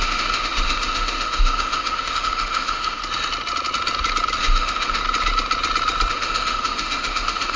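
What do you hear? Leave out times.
Dirt bike engine running at low throttle, with a few sharp knocks as the bike rides over rough ground.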